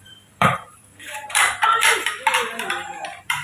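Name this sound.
baby monkey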